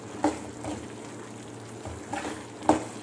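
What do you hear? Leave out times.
Thick chickpea masala gravy sizzling and bubbling in a metal kadai on high heat as it cooks down dry.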